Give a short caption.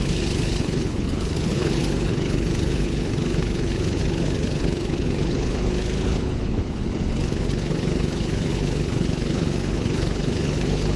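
Rental go-kart's 200cc engine running under load, heard from the driver's seat.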